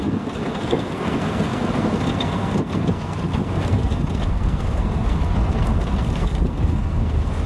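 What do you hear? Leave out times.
A 1964 Corvette's 327 cubic-inch V8 with Powerglide automatic, heard from the driver's seat while the car is driving.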